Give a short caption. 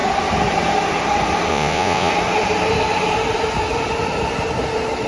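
JR East E235-series Yamanote Line electric train pulling away from the platform: the whine of its traction motors rises steadily in pitch as it accelerates, over the rumble and clatter of the wheels on the rails.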